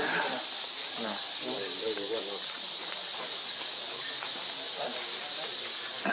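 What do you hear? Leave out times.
A steady high-pitched drone of insects in the trees, with voices of people talking a few times over it.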